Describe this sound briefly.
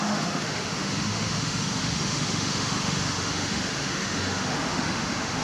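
Steady outdoor background noise: an even hiss with a low rumble beneath, and no distinct event standing out.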